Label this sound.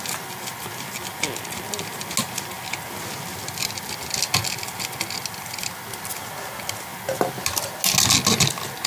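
screwdriver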